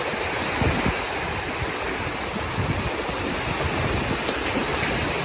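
Small waves washing steadily onto a sandy beach, with wind buffeting the microphone in low rumbles.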